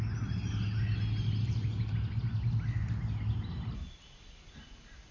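Small birds chirping over a steady low rumble. The rumble cuts off suddenly about three and a half seconds in, leaving fainter birdsong.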